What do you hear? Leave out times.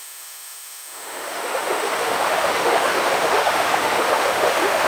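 Stream running over rocks, a steady rushing wash.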